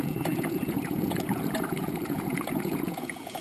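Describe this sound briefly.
Scuba diver breathing through a regulator, heard underwater.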